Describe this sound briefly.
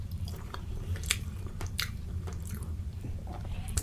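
Close-miked chewing and mouth sounds from eating rotisserie chicken, with fingers pulling at the roasted skin and meat, many short sharp clicks and crackles, over a steady low hum.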